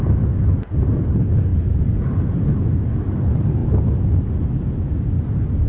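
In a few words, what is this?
rumble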